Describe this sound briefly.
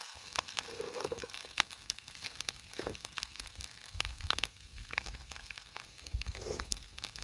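Bacon and eggs sizzling in a frying pan over a wood campfire, with dense fine crackling from the pan and fire.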